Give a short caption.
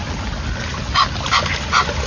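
Geese honking and ducks quacking, short calls coming in scattered clusters.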